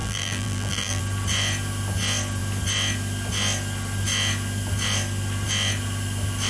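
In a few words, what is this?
tool grinder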